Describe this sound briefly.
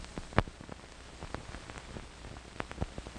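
Soundtrack noise of blank 16mm film leader: a faint steady hiss and low hum dotted with irregular clicks and pops from dust and scratches on the film.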